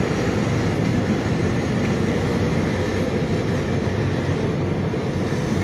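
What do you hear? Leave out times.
Steady rumble of motor vehicle engines and traffic.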